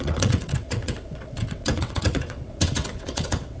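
Typing on a computer keyboard: an uneven run of key clicks, several a second.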